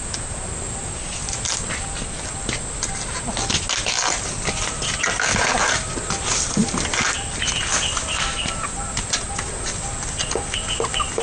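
Bracts of a banana blossom being peeled off by hand: quiet, irregular snapping, tearing and crackling of the stiff leaves.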